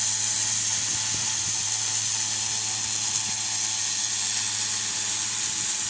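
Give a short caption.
Pressure washer running steadily: a constant motor-and-pump hum under the hiss of the high-pressure water jet striking a stone wall.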